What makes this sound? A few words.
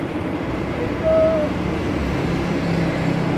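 background noise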